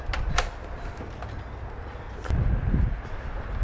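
Strong wind rumbling on the microphone, heaviest about two and a half seconds in, with a few sharp clicks and knocks.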